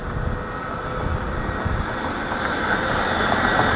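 Wind buffeting the camera's microphone in an uneven low rumble, under a steady background noise that slowly grows louder.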